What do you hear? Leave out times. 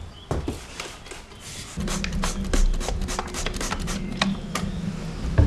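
Hand spray bottle squirting water onto a round clay-crusted wheel bat in a quick run of short sprays, after a few knocks of the bat being handled.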